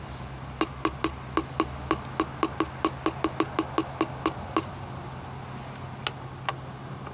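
Fingertip tapping on the glass of a motorcycle's instrument gauges: a quick run of about eighteen sharp taps, roughly four a second, then two more taps after a short pause.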